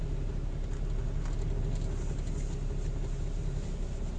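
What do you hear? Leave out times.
Car driving slowly through city traffic: a steady low hum of engine and road noise.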